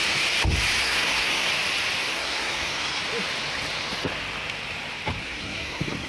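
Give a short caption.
Heavy rain and floodwater rushing along a street gutter, a steady loud hiss.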